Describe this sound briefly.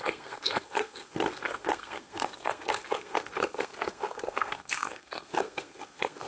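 Close-up biting and chewing of a crispy fried chicken drumstick coated in spicy sauce.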